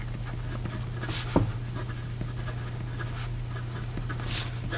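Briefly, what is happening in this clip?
Fountain pen's fine steel nib scratching across lined paper as a sentence is written, with scattered small ticks as the nib touches down and lifts. Under it runs a steady low hum.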